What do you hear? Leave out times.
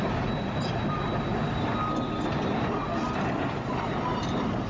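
Hitachi ZX270 LC excavator travelling.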